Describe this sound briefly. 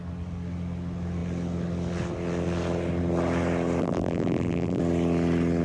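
Single-engine propeller banner-tow plane flying past, its engine running steadily at high power.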